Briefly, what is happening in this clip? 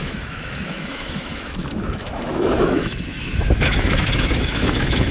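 Downhill mountain bike running fast down a dirt and gravel trail: wind rushing over the mounted camera's microphone together with tyre roar, and frequent sharp clacks and rattles from the bike over bumps.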